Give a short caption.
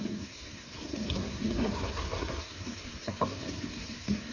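Dishes being washed by hand: a kitchen tap runs steadily into the sink, with scattered clinks and knocks of crockery.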